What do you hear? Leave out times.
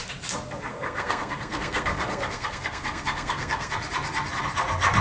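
Needle file rasping back and forth inside a drilled hole in a knife-handle block held in a vise, clearing the slot for a hidden tang. It goes as a steady run of short strokes.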